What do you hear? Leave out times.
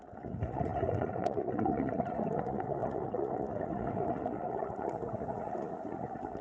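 Scuba diver breathing through a regulator underwater.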